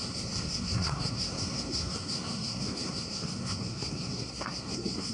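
Insects chirping, a steady high-pitched pulsing buzz, with two brief faint high notes.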